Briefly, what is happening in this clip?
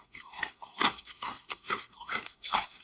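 Shaved ice being chewed close up.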